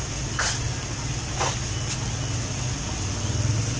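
Beaten egg and sliced sponge gourd frying quietly in a wok: a faint steady sizzle with two or three soft pops about a second apart, over a low steady hum.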